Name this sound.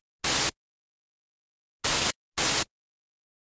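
static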